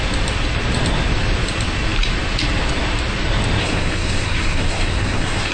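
A handful of sharp, separate clicks from a computer mouse and keyboard being worked, over a steady hiss.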